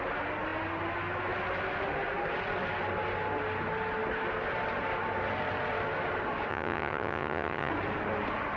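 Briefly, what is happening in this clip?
A steady engine roar with a low hum and faint tones drifting slowly up and down in pitch.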